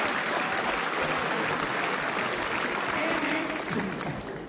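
Live theatre audience applauding, a dense clapping that fades away near the end.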